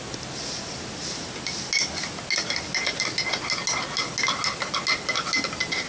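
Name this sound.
spoon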